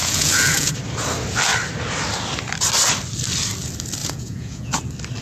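Dry, gritty sand-and-dirt mix crunching as it is squeezed and crumbled by hand, with the hiss of grit trickling back onto the pile. The loudest crunches come about 1.5 and 2.5 seconds in; after that there are only a few small crackles.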